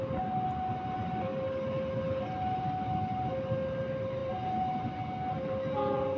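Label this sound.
warning alarm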